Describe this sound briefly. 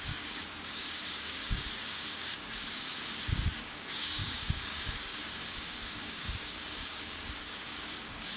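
Gravity-feed airbrush spraying paint.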